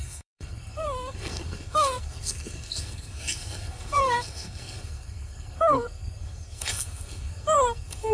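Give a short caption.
Outdoor forest ambience: a steady high-pitched insect drone with chirping calls and scattered clicks and knocks.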